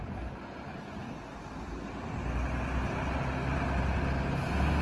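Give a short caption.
Fire engine's diesel engine running as it drives past close by and pulls away, heavy and steady, amid road traffic.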